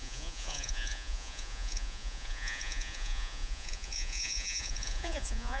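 Brief, indistinct voices, one near the start and one near the end, over a steady low rumble.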